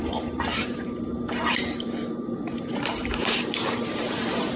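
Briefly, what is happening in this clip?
Wooden chopsticks clicking and scraping against a nonstick frying pan while instant noodles are eaten, with quiet chewing.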